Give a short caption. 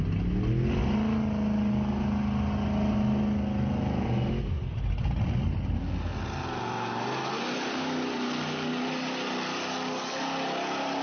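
Mega trucks' engines revving hard on big mud tires, the pitch rising and falling again and again over several runs cut one after another.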